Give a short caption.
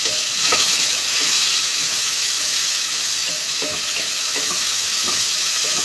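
Sliced red onions sizzling as they sauté in hot oil in a deep cooking pot. A wooden spatula stirs them, knocking and scraping against the pot many times.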